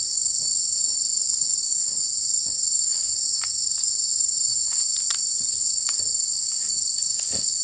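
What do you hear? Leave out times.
Steady high-pitched chorus of insects.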